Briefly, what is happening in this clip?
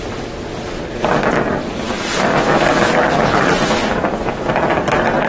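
A cat's claws scratching at a corrugated cardboard scratch pad, in rough scraping bursts.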